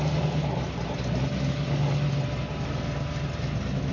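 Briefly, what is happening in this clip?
Off-road truck's engine running under load while crawling up an obstacle, its pitch rising and falling with the throttle.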